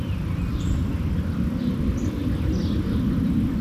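Outdoor pond-side ambience: a steady low rumble with a few faint, short bird chirps.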